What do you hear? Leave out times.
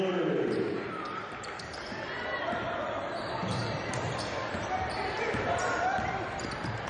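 Live basketball game sound in a gymnasium: a ball dribbling, players' and spectators' voices echoing in the hall.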